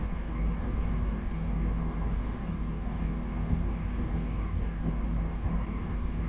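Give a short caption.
A steady, low, machine-like hum with several held tones over a deep rumble, fluttering quickly and unevenly in loudness without ever stopping.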